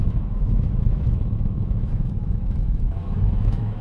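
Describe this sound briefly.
Steady low rumble of road and engine noise inside the cabin of a Honda Odyssey minivan driving along.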